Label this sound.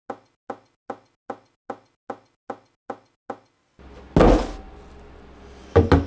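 knock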